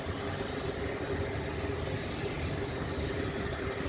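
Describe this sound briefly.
Jet airliner engines running at taxi power: a steady rumble with a hum.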